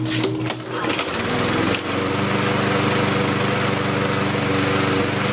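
Petrol lawnmower's small four-stroke engine pull-started, catching a second or two in and then running steadily at speed. It is being run after the mower was tipped up, to burn off any excess smoke.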